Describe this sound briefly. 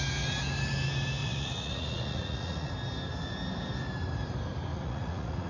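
DJI Avata FPV drone's propellers whining as it flies fast and low in sport mode, the pitch wavering as it manoeuvres.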